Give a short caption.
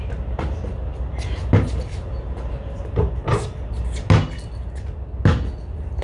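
Basketball bouncing on concrete and striking the hoop during shooting practice: about ten separate thuds, unevenly spaced, over a low steady background hum.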